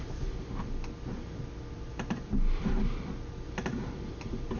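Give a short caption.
Scattered clicks of a computer mouse and keyboard keys, with a few soft low thumps in between.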